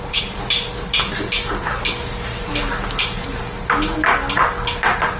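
Silicone spatula stirring a thick spice-and-oil marinade in a ceramic bowl: short scrapes and clicks, about two or three a second, as it sweeps round the bowl.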